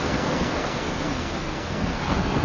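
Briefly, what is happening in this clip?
Waves washing onto a sandy beach, with a low wind rumble on the microphone. Faint voices of people come through underneath.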